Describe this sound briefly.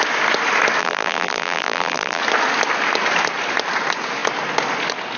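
An audience applauding.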